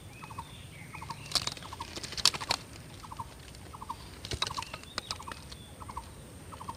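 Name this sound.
animal call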